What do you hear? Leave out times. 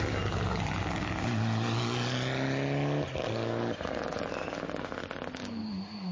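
Rally cars driven flat out on a tarmac stage, one after another: a Mitsubishi Lancer Evolution, a Škoda Fabia and a Peugeot 208. Each engine revs hard, rising in pitch and dropping again over and over as the drivers shift gears and lift for the corners.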